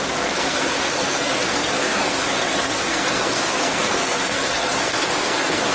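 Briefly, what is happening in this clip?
Heavy rain falling, a steady dense hiss.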